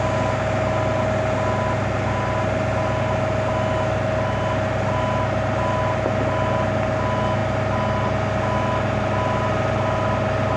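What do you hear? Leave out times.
Nagano Kogyo NUZ090D articulating-boom aerial work platform running while its boom raises the platform: a steady engine and hydraulic drone with a warning beeper sounding in evenly repeated beeps.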